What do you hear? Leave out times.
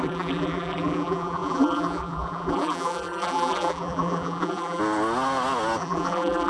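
Motocross dirt bike engine heard from on the bike, revving up and dropping back again and again as the rider opens and closes the throttle through the corners and straights.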